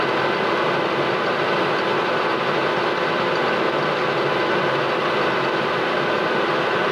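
Metal lathe running steadily with its spindle turning a small brass workpiece: an even mechanical hum with several steady tones.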